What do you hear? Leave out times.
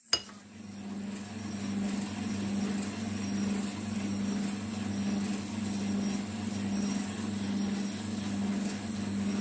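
Metal lathe running and cutting a cast iron spacer.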